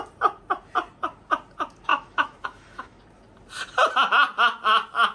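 A woman and a man laughing: a string of short, even laughs about four a second, then louder, fuller laughter from about four seconds in.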